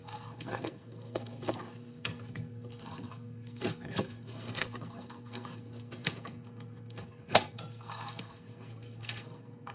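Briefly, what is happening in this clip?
Scattered light clicks and knocks as a Porsche Macan GTS front brake caliper and its pads are handled and fitted back over a new brake rotor, over a steady low hum.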